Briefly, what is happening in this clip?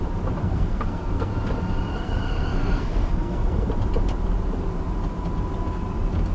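Car driving through city streets, heard from inside the cabin: a steady low rumble of engine and tyres.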